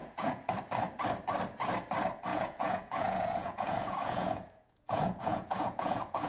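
A drill with a 1 3/8-inch spade bit boring through a rotomolded polyethylene kayak hull. It makes a rough, rhythmic scraping of about three or four strokes a second that runs together for a moment, stops briefly about four and a half seconds in, then starts again.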